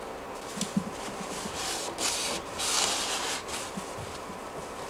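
Greased blue paper shop towel rubbed along a Creality K1's upper linear rod as it is greased: a run of soft, hissing wiping strokes.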